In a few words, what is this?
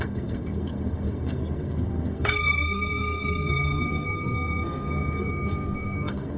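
singing bowl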